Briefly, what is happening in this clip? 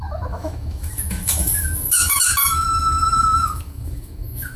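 Squeaky plush toy squeaking.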